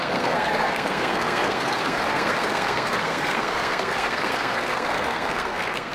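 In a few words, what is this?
laughter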